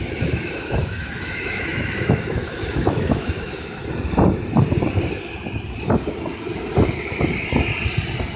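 Airbus A320-family jet airliner on final approach, its engines a steady distant rumble with a hiss above it, and irregular low thumps throughout.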